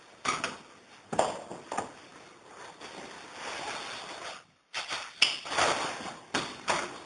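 Irregular scuffs, knocks and rustling of people moving about close by, with no clear voice.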